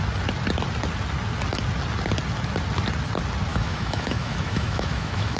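Light rain beginning: single raindrops strike the hammock shelter in sharp, irregular taps, about two a second, over a steady hiss.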